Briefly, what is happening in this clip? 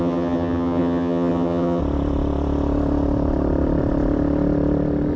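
Motorcycle engine running on the road. Its pitch steps up and down several times as the rider changes speed.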